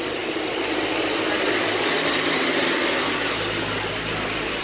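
Steady street traffic noise, a rushing hiss over a low engine-like hum that swells a little in the middle.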